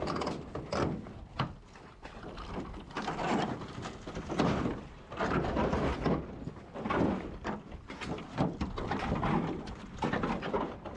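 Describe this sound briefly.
Sheets of roofing tin being lifted and shifted.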